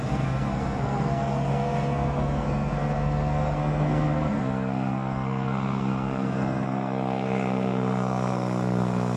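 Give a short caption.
Diesel truck engines labouring uphill.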